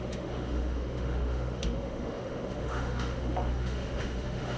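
Boat engine running with a steady low hum, over a hiss of water, with a few light clicks.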